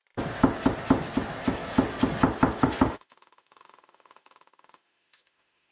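Kitchen knife blade chopping quickly on a wooden cutting board, mincing vegetables: about four rapid strokes a second, stopping suddenly about two and a half seconds in.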